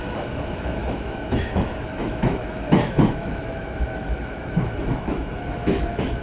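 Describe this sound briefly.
Running sound inside a JR East E233 series electric commuter train nearing a station.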